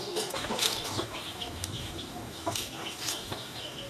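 Birds calling: low, gliding calls, then a run of quick, repeated high chirps through the second half.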